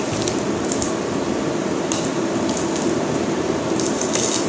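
Light rustling and crinkling of a plastic straw wrapper being worked open, with a few small crackles, then a sip through the straw from a soda can near the end.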